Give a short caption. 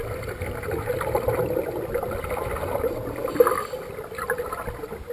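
Muffled underwater sound of a swimming pool picked up through a submerged camera: irregular water movement and bubbling that swells and fades as scuba divers move close by.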